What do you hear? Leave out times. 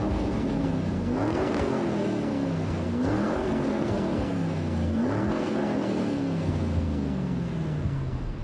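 Car engine revving in repeated blips.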